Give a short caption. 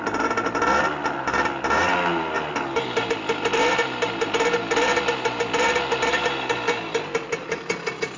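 Simson S51 moped's 50 cc single-cylinder two-stroke engine idling.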